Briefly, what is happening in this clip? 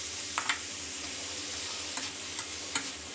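Water spinach and pork stir-frying in a steel wok.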